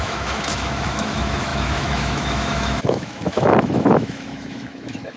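Steady low hum of construction machinery engines running, with some wind. It cuts off abruptly about halfway through and gives way to a quieter background, where a few short, louder sounds come about a second later.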